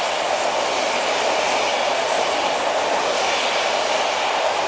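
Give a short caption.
Steam-hauled passenger train passing close by at speed.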